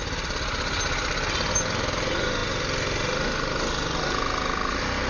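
BMW motorcycle engine running steadily at low speed while the bike creeps through a narrow gap.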